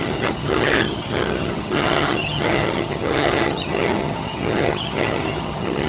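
A man breathing from exertion during leg exercise, a faint run of short breaths about once a second.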